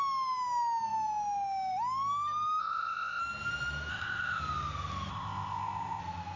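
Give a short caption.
Fire truck siren wailing in slow rising and falling sweeps.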